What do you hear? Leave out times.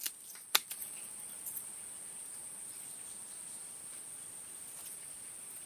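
Hands patting, slapping and pressing wet clay mud into a stove wall.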